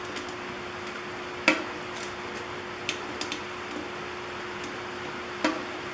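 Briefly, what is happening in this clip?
A multi-tool blade punching and prying slots into the tinplate lid of a coffee can: irregular sharp metallic clicks and scrapes, scattered throughout, over a steady low hum.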